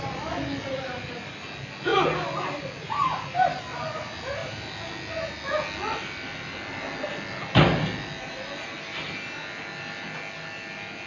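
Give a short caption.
Small corded electric pet clipper buzzing steadily as it trims a dog's fur.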